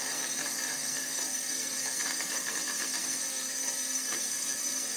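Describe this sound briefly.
Power Macintosh 7100 and its CRT monitor running as the computer boots Mac OS: a faint, steady hum with faint irregular chatter now and then.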